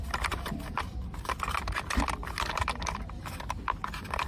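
Hard plastic body parts of a toy CNG auto rickshaw clicking and knocking against each other as two halves are pushed and fitted onto their locating points: a string of irregular sharp clicks, a few a second.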